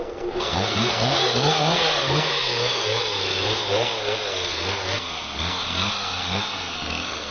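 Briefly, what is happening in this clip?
Chainsaw engine revving over and over, its pitch rising and falling in quick surges.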